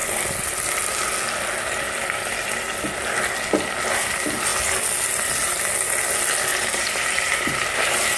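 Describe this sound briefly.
Onion and green pepper sizzling in hot oil with fried eggplant cubes in a stainless steel pot, a steady frying hiss. A silicone spatula stirs them.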